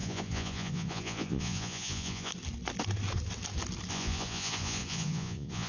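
Bubble wrap and plastic packaging crinkling and crackling in quick, irregular clicks as hands handle it and cut it open with a box cutter.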